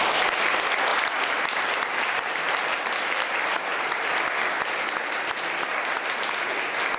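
Audience in a hall applauding steadily, the clapping thinning out near the end.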